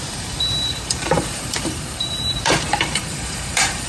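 Metal tongs and wooden skewers clicking against the grill plate of an air-fryer basket as kebabs are laid in: a few scattered sharp clicks, two of them louder, the louder pair near the end.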